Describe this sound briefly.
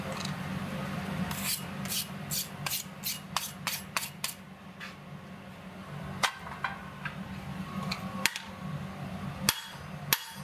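Blacksmith's hammer striking red-hot steel plate on an anvil, each blow ringing briefly.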